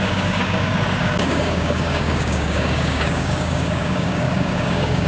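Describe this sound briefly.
Komatsu GD405A motor grader's diesel engine running steadily as the grader cuts its blade through a dirt road. It is a continuous low drone.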